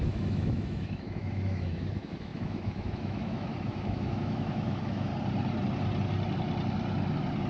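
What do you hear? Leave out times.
Komatsu PC200 excavator's six-cylinder diesel engine running steadily.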